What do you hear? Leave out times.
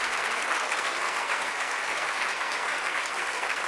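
Large audience applauding steadily, a dense even clapping that holds at the same level throughout.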